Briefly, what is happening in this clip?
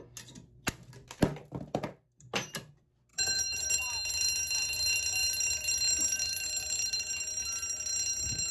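A string of sharp knocks and clatter from the GE 270-SPOF break-glass pull station as its glass is struck and the station is pulled.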